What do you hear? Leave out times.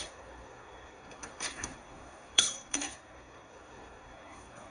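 A metal spoon scooping cut corn off a serving tray: a few soft scrapes.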